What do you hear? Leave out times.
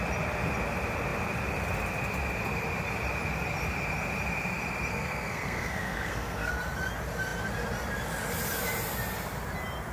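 Metro-North M8 electric multiple-unit train moving through the station.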